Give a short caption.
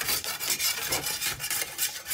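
Metal palette knife scraping under a naan on a steel tava, a rapid rasping of metal on metal as it works the bread loose.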